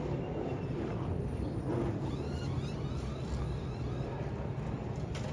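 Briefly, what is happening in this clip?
NASCAR race trucks' V8 engines running at speed on track, a loud steady drone with engine notes rising and falling as trucks pass.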